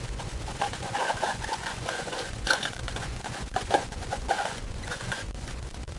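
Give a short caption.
Cardboard packaging being handled and opened by hand.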